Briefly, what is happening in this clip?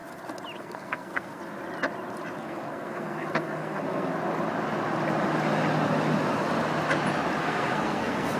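Mallard ducks feeding on bread on pavement: sharp scattered clicks of bills pecking, with some duck calls.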